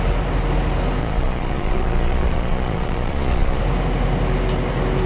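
Skid loader engine running steadily close by, with a few faint ticks.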